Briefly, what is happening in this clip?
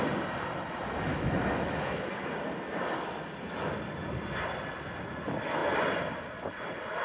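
Boeing 747-400 freighter's four jet engines at takeoff-climb power as it climbs away: a dense jet roar that swells and fades.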